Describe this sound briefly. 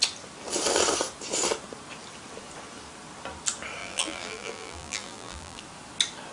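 A person slurping ramen noodles loudly in three bursts.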